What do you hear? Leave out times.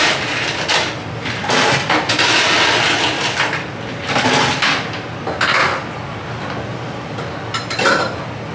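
Small ice-maker cubes clattering into a plastic tumbler in several rattling bursts, after two sharp knocks.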